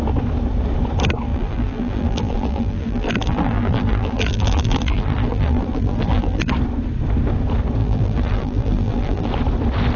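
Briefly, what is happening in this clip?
Wind rushing over the microphone of a GoPro on a moving mountain bike.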